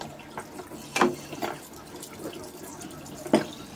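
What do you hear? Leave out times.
Pots and pans being washed by hand in a kitchen sink: a tap runs steadily while metal pots, a glass lid and a frying pan clatter and knock against the sink and each other many times.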